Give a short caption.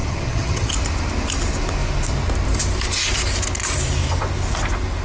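Paper pages of a comic book being turned and flipped by hand: scattered rustles, swishes and light taps.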